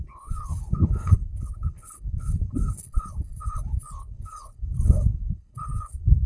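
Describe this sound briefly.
Puppies yipping and whimpering during rough play with their mother.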